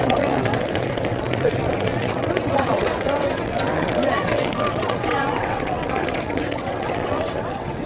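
Indistinct talk and calls from several people across a softball field, overlapping, with a low steady hum underneath and scattered small clicks.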